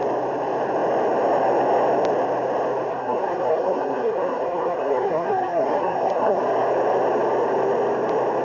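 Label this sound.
jet engine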